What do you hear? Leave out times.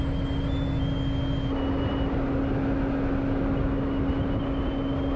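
Kenworth semi truck's diesel engine idling.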